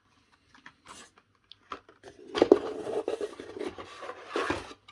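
Hands rummaging in a cardboard box among blister-carded toy cars, cardboard and plastic packaging scraping and crackling, loudest from about two and a half seconds in until near the end. A few light taps and clicks come before that.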